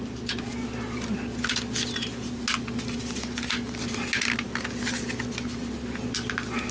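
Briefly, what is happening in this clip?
Irregular clicks and taps of a hard plastic Makita 18V lithium-ion battery pack being handled and worked on, over a steady low hum.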